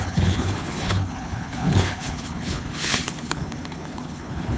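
Handling noise from a MiniDV camcorder being picked up and moved about, with scattered clicks and dull knocks of plastic against the table, over a steady low hum.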